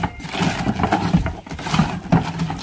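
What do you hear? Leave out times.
Cabbage being shredded on a kraut board.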